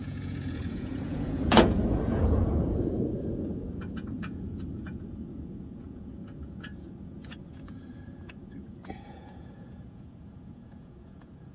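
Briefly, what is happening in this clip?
A vehicle driving by.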